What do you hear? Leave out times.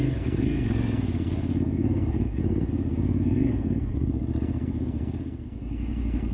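Yamaha Ténéré 700's parallel-twin engine running through an Akrapovič exhaust with the dB killer removed, pulling steadily along a dirt track.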